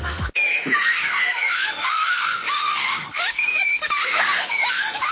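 A dog yelping and screaming in fright at a fake tiger: many shrill, overlapping yelps that bend up and down in pitch. They start abruptly about half a second in, after a short burst of laughter.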